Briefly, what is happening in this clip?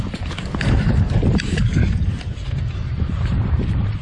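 Spade digging into turf and soil, with scattered scrapes and knocks of the blade, over a heavy low rumble of wind on the microphone.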